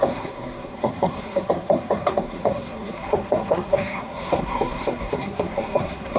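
Dry-erase marker writing on a whiteboard: a quick, irregular run of soft taps and scratches as characters are written.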